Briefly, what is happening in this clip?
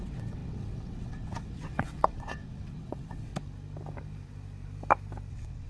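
Stones clicking and knocking against one another as they are set by hand into a mortared stone embankment wall, a dozen or so sharp knocks over a low steady hum.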